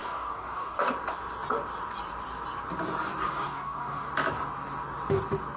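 About five scattered knocks and clinks of kitchen utensils against pots, the loudest near the end, over steady background noise.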